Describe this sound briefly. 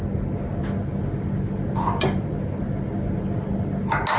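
Water splashing and dripping in a large bowl of rice being washed by hand, with a few small splashes.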